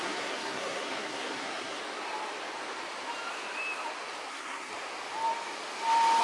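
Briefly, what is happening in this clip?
Ocean surf breaking and washing up a sandy beach, a steady rushing noise, with faint voices of people on the beach.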